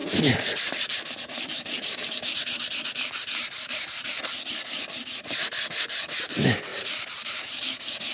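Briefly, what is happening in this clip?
Hand sanding: a sheet of 150-grit sandpaper held flat under the fingers is rubbed rapidly back and forth over the top of an old wooden drawer. This is the intermediate-grit pass.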